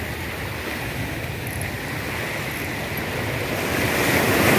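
Small waves washing up onto a sandy beach in a steady rush of surf; the wash grows louder near the end.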